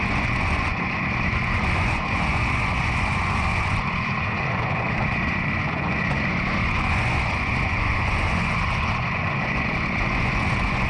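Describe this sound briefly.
Quarter midget race car's Briggs & Stratton Animal single-cylinder engine running under power, recorded from onboard the car.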